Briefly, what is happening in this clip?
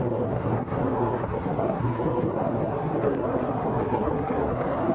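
Steady rushing noise of a vehicle driving along the road, with wind buffeting the microphone.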